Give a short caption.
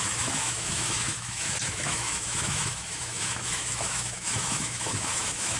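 Raw chicken wings being mixed by a plastic-gloved hand in marinade in a stainless steel bowl: an irregular, continuous run of wet squelches and small slaps as the meat is turned and squeezed to coat it.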